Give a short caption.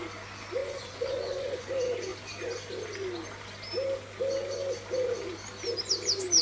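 Birds singing.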